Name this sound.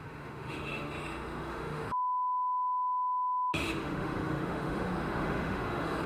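motorcycle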